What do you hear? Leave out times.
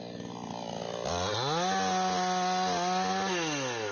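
Two-stroke chainsaw running at high revs while cutting through a fallen tree.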